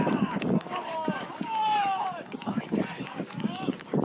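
Several voices shouting and calling out at once during a football match, overlapping, with one long falling call near the middle.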